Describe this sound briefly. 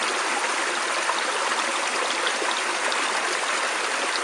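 Small forest stream running over a low cascade: a steady rush of water that starts and cuts off abruptly.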